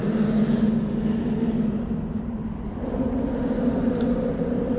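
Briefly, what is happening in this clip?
Engine drone from passing motor traffic.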